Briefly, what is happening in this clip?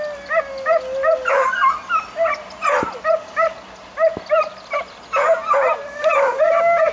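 Hunting dogs baying on a fox chase.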